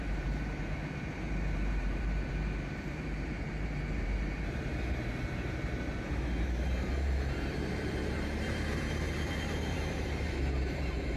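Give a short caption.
LNER Class 800 Azuma bi-mode train running on its underfloor diesel engines: a steady low rumble, with two brief high squeals falling in pitch.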